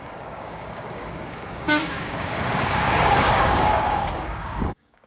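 A vehicle approaching and passing at speed on a highway, its road noise growing louder, with a short horn toot about two seconds in: a friendly honk in reply to a hiker's raised-fist pump. The sound cuts off suddenly near the end.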